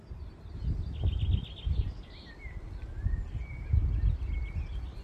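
Gusts of wind buffeting the microphone in irregular low rumbles, with small birds singing: a short rapid trill about a second in, then scattered whistled notes.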